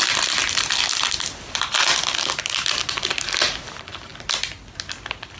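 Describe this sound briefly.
Small crinkly packet of Pokémon Ramune candies being worked and torn open by hand: a rustling crinkle with sharp snaps of the wrapper.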